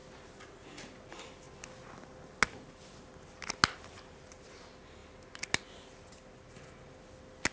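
About six sharp, short clicks and taps of a whiteboard marker against the board, some in close pairs, over a faint steady hum.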